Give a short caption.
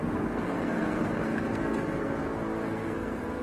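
Riding noise of a bicycle on a brick-paved street: wind over the action camera's microphone and tyre rumble, with a steady low motor drone underneath.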